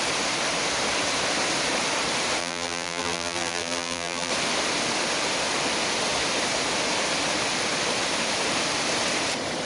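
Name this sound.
waterfall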